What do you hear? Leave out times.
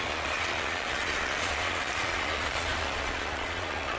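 Freight train of flatcars carrying military vehicles rolling steadily past, a continuous noise of steel wheels on the rails.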